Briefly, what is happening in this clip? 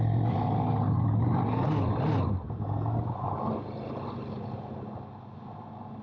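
Kawasaki motorcycle engine running under way, with rushing road and air noise.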